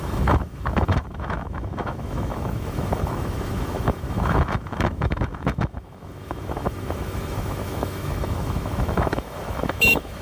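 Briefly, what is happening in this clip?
Stormy typhoon wind buffeting the microphone from a moving vehicle: a loud, deep, rumbling rush that rises and falls in uneven gusts.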